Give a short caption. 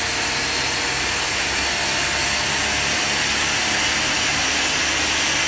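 Mercedes-Benz C63 AMG (W204) 6.2-litre V8 running through a full iPE valvetronic titanium exhaust on an all-wheel dyno.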